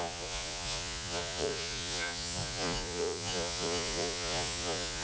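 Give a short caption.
Food sizzling in a hot pan, with a utensil stirring and scraping against the pan in frequent short clicks and knocks over a steady frying hiss.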